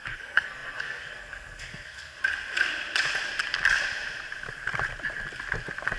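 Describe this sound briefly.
Inline skate wheels rolling over a plastic sport-court floor: a steady whirring hiss with frequent clicks and taps from wheels, sticks and puck, louder in stretches while the skater moves fast.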